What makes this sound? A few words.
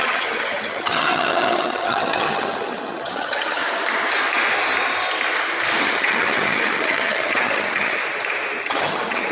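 badminton rally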